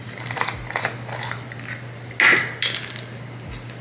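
A plastic cream jar being opened by hand: faint clicks and crinkling of the lid and inner seal, with one louder short rustle about two and a half seconds in.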